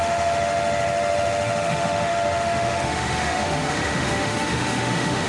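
A screw press running steadily: its electric motor and gearbox give several steady whine tones over a broad mechanical hum, and some of the tones fade out about two-thirds of the way through.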